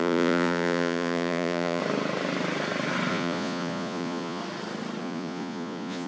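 A steady engine drone that slowly fades away, with a single short click near the end.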